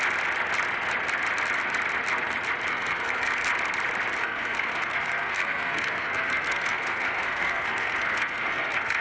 Mega Bridge, Bangkok lifting gantry
Samut Prakan, Thailand